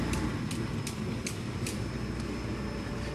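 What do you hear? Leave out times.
Water sloshing and splashing as a herd of water buffaloes wades through a river, over a steady low rumble, with scattered sharp clicks and a thin, steady high whine.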